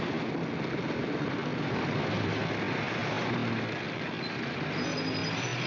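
Street traffic, with cars driving past close by. It is a steady, dense noise that starts abruptly and holds throughout.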